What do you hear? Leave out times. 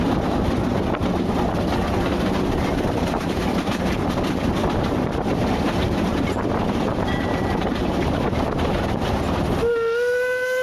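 Narrow-gauge steam train running with a steady rumble and clatter of wheels on the rails.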